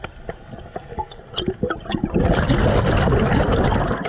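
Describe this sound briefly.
Scuba diver breathing through a regulator underwater.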